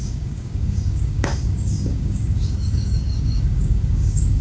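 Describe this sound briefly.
Songbirds chirping on and off, with short high calls and a few quick repeated phrases, over a steady low rumble.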